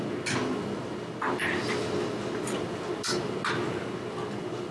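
A handful of short, sharp clicks and taps, unevenly spaced, made by a person while signing, from hands, clothing or mouth.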